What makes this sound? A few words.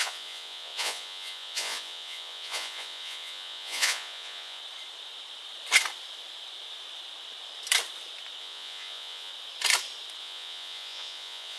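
chopping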